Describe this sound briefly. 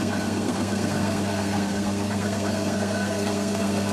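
Myford lathe running with a three-flute end mill carrying blue nano-coated carbide inserts, milling a metal bar clamped to the cross-slide: a steady motor and drive hum under the continuous hiss and chatter of the cut.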